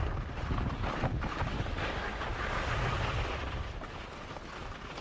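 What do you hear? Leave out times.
Wind buffeting the microphone of a skier's camera during a fast downhill run, a heavy rumble, with the hiss of skis sliding over snow underneath.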